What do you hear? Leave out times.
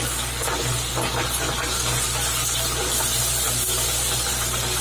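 A puri deep-frying in hot refined oil in a steel kadai: a steady sizzle with scattered small crackles and pops.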